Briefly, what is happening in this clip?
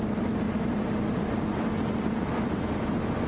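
Cammed 355 cubic-inch small-block Chevy V8 of a 1984 C10 pickup running at a steady cruise, heard from inside the cab.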